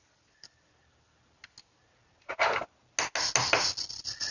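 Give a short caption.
A few sharp clicks as the servo lead is plugged into the servo tester.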